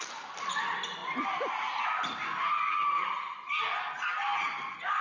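Two women screaming and shrieking as they grapple in a stage fight, loud and high-pitched, coming in several surges with short breaks between.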